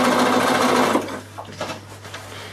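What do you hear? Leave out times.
Bernina sewing machine stitching steadily through layers of fabric.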